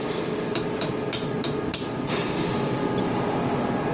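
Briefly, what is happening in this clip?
Hammer striking a steel punch on a welding machine's cooling-fan bearing clamped in a bench vise, during the bearing replacement.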